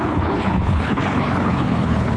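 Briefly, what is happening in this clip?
Pagani Huayra Roadster's twin-turbo V12 accelerating past at close range, loud for most of the time.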